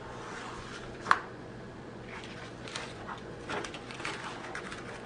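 Paper of a rolled diamond painting canvas and its protective sheet rustling and crinkling in short bursts as it is handled and smoothed flat, with one sharp knock about a second in.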